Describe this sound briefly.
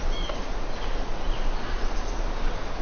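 Outdoor wind noise rumbling on the microphone, with a few faint, short, high bird chirps scattered through it.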